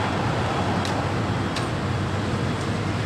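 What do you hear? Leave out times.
Steady outdoor background rumble of road traffic, with a few short metallic clicks of a hex key on the head-cover bolts of a small four-stroke scooter engine.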